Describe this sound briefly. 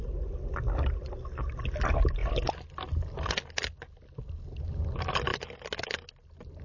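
Wind buffeting a boom-mounted camera's microphone as a windsurfer sails, with water splashing and slapping against the board.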